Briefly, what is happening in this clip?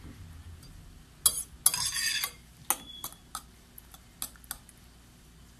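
Metal fork stirring beaten eggs with leaves and sausage pieces in a glass bowl: irregular clinks and short scrapes of the fork against the glass, with a few longer runs of scraping.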